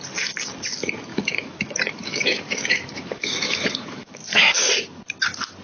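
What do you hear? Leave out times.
Close-miked ASMR mouth sounds: many small wet lip and tongue clicks, broken by several short, loud breathy hissing bursts.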